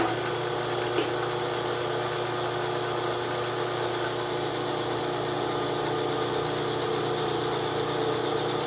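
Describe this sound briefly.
Milling machine geared down to its lowest speed, 80 RPM, running under power to drive a spiral point tap through the hole.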